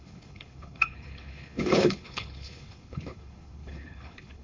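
Handling noises on a workbench: a few light clicks and one brief louder clatter about two seconds in, as a carburettor is lifted out of a plastic tub of thinner and set down on a cloth rag.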